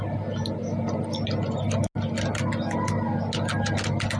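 Computer keyboard being typed on: faint, irregular key clicks in a short run, over a steady low hum.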